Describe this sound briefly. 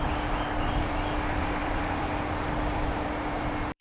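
Insects chirring steadily at a low level, over a faint steady hum.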